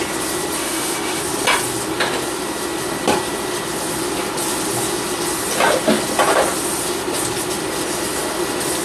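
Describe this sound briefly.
Dishes and cutlery clinking and knocking at irregular intervals as dishes are washed, over a steady sizzle from a pancake frying in an oiled pan.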